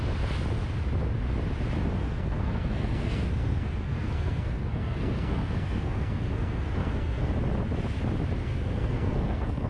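Wind buffeting the microphone on the bow of a motorboat running at speed, over the steady rush of water along the hull. A hiss of spray swells briefly every few seconds.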